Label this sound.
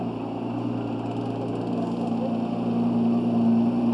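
car engine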